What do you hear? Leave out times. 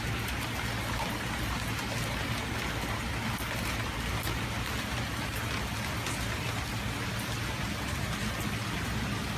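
Steady rain falling, with scattered sharp drop hits.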